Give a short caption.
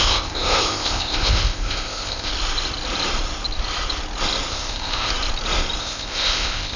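A bicycle being ridden along a bumpy tarmac cycle path, its frame and parts rattling and knocking over the uneven surface, over a steady low rumble. Several sharper knocks stand out.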